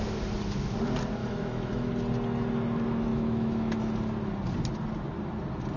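Stage 3 JB4-tuned BMW M4's twin-turbo inline-six under power, heard from inside the cabin: a steady engine note that climbs slightly about half a second in, holds, then falls away near the end. A short whoosh opens it.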